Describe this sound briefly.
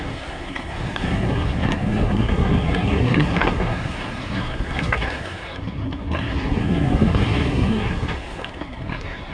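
Mountain bike descending a dirt and rock singletrack: wind rushing over the camera microphone mixed with the knobby tyres rolling on dirt, the rush swelling and easing several times. Scattered sharp clicks and rattles from the bike over stones and roots.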